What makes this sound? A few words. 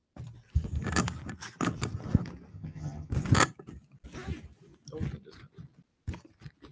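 microphone handling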